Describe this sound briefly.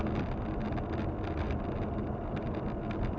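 Steady low rumble of a moving car's engine and road noise, with wind buffeting the microphone.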